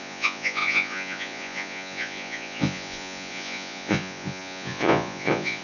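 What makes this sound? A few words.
pouring liquid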